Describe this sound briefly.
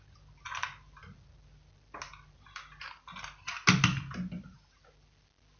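Plastic Lego bricks clicking and rattling as small pieces are handled and pressed onto a Lego City police helicopter model, in irregular clusters of light clicks.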